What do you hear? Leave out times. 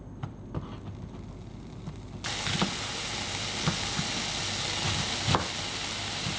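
Bacon, cabbage and broccoli sizzling as they stir-fry in a pan, stirred with a wooden spatula, with small clicks of the spatula against the pan.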